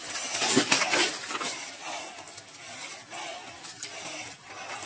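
Fishing line and slushy water scraping and splashing in a hole cut in the ice as the line is worked by hand. A run of sharp scrapes about a second in is the loudest part, and it grows quieter after that.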